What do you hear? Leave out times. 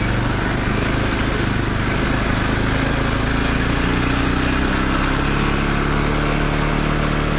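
ATV engine running under way while riding, a steady drone whose pitch rises and falls a little with the throttle.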